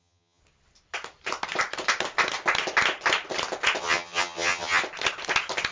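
Audience applause: a short near-silence, then dense clapping starts suddenly about a second in and keeps going.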